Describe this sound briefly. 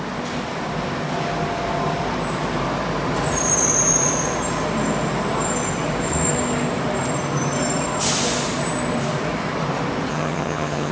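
Bombardier rubber-tyred light rail vehicle of the Bukit Panjang LRT moving through the station: a steady rumble with high-pitched squealing that comes and goes.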